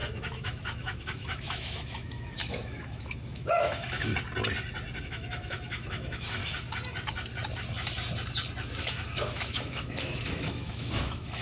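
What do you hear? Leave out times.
American bully dogs panting rapidly and steadily, with a few short, louder sounds breaking in now and then.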